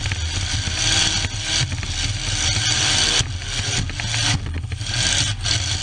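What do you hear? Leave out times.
A bump-and-run demolition derby car's engine, heard from inside the stripped cab, running hard and revving up and down as the car is driven around the arena.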